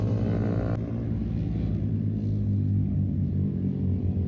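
Vehicle engine running. Its rising pitch breaks off abruptly about a second in, and it then runs at a steady, low pitch that wavers slightly.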